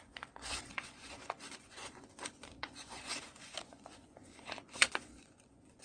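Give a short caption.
A sheet of paper being folded and creased by hand, crinkling and crackling in irregular short snaps as the folds are pressed and shifted.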